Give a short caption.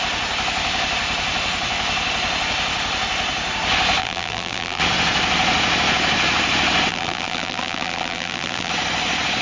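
Band sawmill running steadily while its blade cuts lengthwise through a teak log, a loud hissing rasp over the machine's hum.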